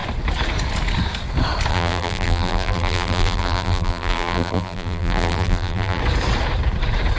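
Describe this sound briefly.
Mountain bike riding fast down a dirt trail: tyres rolling over dirt and the bike's chain and parts rattling on the bumps, with wind rumbling over the microphone.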